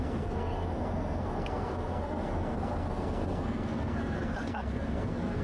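Steady engine and road rumble heard from inside a moving coach bus, with a steady hum joining a little past halfway.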